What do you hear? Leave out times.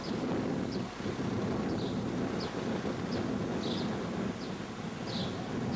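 Freightliner Class 66 diesel-electric locomotive.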